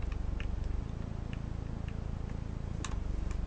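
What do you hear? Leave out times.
Scattered small clicks and taps of hands handling a laptop's plastic case and parts during reassembly.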